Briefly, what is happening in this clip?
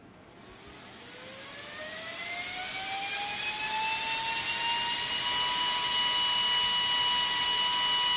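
AVC DBPF1238B8G server fan in a DIY table fan spinning up.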